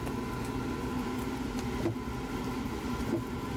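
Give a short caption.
Steady motor hum, like a fan running, with a couple of faint scrapes from a spatula stirring thick churro dough in a nonstick pan.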